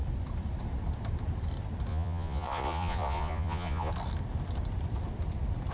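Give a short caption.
A steady low rumble of wind on the microphone.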